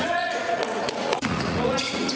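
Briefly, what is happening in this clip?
Basketball bouncing and being dribbled on a gym floor during play, with players' indistinct voices and shouts echoing in the hall.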